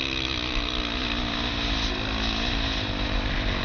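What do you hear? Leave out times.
2017 KTM 450 SX-F dirt bike's single-cylinder four-stroke engine running under the rider, held at a fairly steady speed with small rises and falls in pitch as the bike cruises across soft sand.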